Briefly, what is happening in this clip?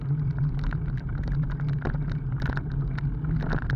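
Bicycle rolling over a rough dirt and gravel track: a steady low rumble from the tyres and the bike's vibration.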